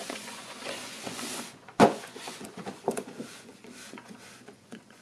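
A large cardboard toy box being handled and turned around in the hands, its surface rubbing and scraping, with a sharp knock about one and a half seconds in and a few lighter taps after.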